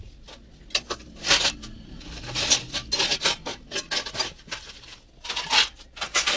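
Fingers handling a smartphone on a wooden table, making irregular rubbing and scratching noises, several short bouts.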